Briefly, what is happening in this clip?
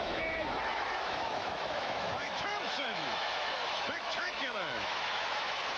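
Ballpark crowd noise: a steady murmur of a large stadium crowd.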